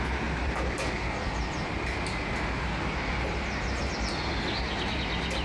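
Steady hiss of rain and wind outdoors, with a bird calling in a quick run of short high chirps past the middle, and a few sharp ticks scattered through.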